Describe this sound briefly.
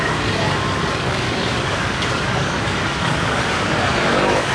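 Steady street traffic noise with a constant low rumble of passing motor vehicles.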